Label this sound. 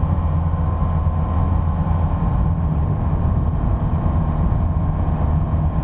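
vehicle engine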